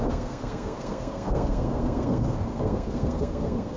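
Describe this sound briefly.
Heavy rain falling steadily.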